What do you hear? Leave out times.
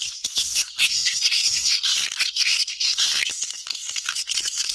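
Swiftlet lure sound, the 'suara inap' roosting call in its baby-swiftlet version: a loud, unbroken chorus of high chirps and twittering with rapid clicks mixed in. It is the kind of call played in swiftlet houses to draw swiftlets in to roost.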